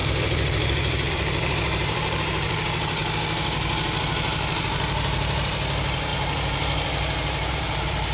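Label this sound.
motorcycle engine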